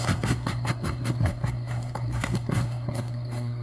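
Grey plastic screw cap being twisted by hand onto a Nutrafin CO2 canister: a run of small, irregular clicks and scrapes from the cap and threads, thinning out near the end.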